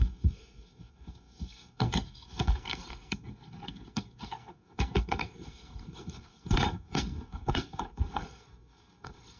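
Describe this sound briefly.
Hard plastic being handled: a DVD player and a two-disc DVD case, with a run of sharp clicks, taps and rattles over rustling.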